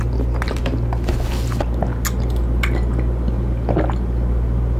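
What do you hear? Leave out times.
Close-up sounds of a person biting and chewing pinakbet, a Filipino vegetable stew.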